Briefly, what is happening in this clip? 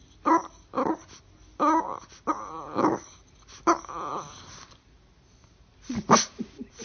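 Boston terrier grunting and groaning, about eight short, wavering, whiny grunts in a row, the demanding noises of a dog that isn't getting what she wants.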